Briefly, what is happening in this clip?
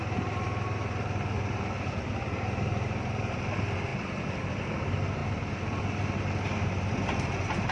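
Steady low drone of vehicle engines at slow speed, heard from close behind a loaded sugarcane truck.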